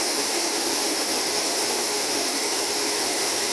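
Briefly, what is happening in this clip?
A row of high-speed braiding machines for drawstring cord running together, their thread bobbins circling the machine beds: a loud, steady, high-pitched mechanical whir that does not change.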